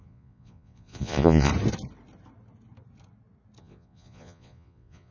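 A single loud rustling bump, under a second long, about a second in, over a faint low hum with a few faint clicks.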